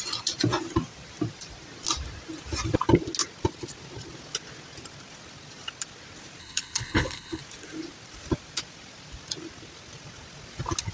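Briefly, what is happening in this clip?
Folded metallic Merci chocolate-wrapper paper handled and tucked together as origami units are joined: soft, scattered clicks and crinkles.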